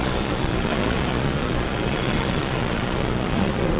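Steady rushing background noise, even from low to high pitch and unchanging in level, with a faint tick about a second in.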